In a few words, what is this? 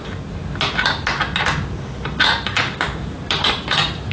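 bolt hardware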